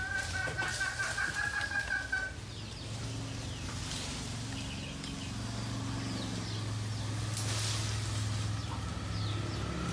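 A rooster crows once near the start: one long call of about two and a half seconds, rising and then held. After it comes a low steady hum, with faint high chirps.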